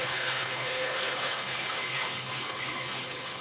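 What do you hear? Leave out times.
A 10 hp electric chainsaw mill running its chain through a pine log: a steady, loud cutting noise with a motor and chain whine.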